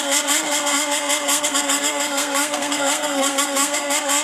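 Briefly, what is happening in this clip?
Stationary motorcycle with a straight-pipe exhaust revved in a "call": the rider blips the throttle so the engine note swings up and down in quick rising and falling revs.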